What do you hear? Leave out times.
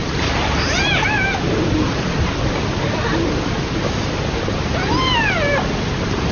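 Newborn British Shorthair kittens mewing: about six high cries that rise and fall in pitch, spaced out.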